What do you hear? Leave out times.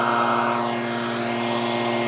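Leaf blower running steadily.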